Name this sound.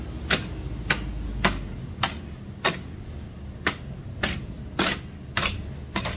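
knocking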